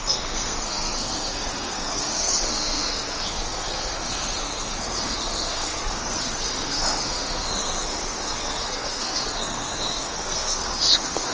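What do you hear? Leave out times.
Rural outdoor ambience: insects shrill steadily at a high pitch.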